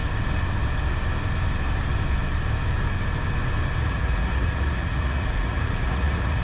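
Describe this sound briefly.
Pleasure boat's outboard motor running steadily under way, heard from aboard.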